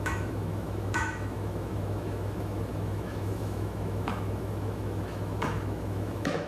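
Black ladle knocking against the inside of the stainless-steel Thermomix mixing bowl while scooping out bechamel sauce: five light clinks, the first two with a short metallic ring.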